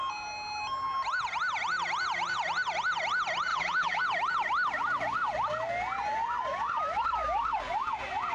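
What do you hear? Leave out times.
Sirens of a convoy of fire engines sounding together, several at once: slow rising-and-falling wails.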